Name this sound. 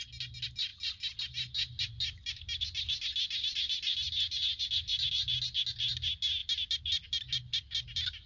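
frogs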